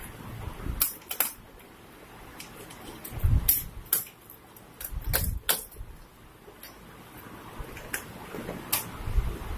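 Scattered plastic clicks, taps and knocks from hands handling a plastic desk lamp head while fitting an LED bulb into its socket, with a couple of heavier dull thumps near the middle.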